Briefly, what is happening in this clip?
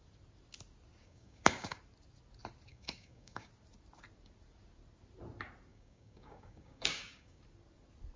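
Close handling sounds: scattered sharp plastic clicks and taps, with a few short soft scrapes and squishes, as a plastic lip-shaped cosmetic case is handled and its orange contents are scraped out with a plastic spatula into slime.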